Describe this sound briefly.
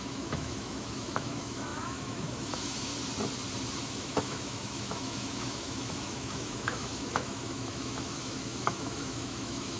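Mushrooms sizzling in a hot metal griddle pan while a spatula scrapes and taps against the pan.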